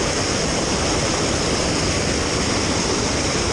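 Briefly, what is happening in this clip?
Mountain creek rushing over rocks.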